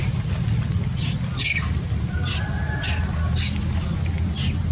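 Macaques squeaking: a string of short, high-pitched squeaks spaced irregularly about half a second to a second apart, over a steady low rumble.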